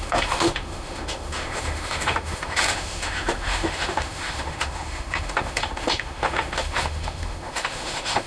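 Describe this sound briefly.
Cardboard packaging being handled and folded open: irregular taps, knocks and scrapes of card.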